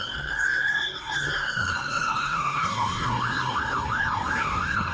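Fire engine sirens sounding as the appliance pulls away on a call. A slow wail rises for about a second and then falls, and a fast yelp sweeps about three times a second over it. A low engine rumble runs underneath.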